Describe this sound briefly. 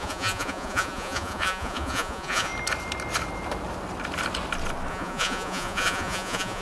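Metal hand tools clicking and clinking as the ignition coil bolts are turned down with a small wrench.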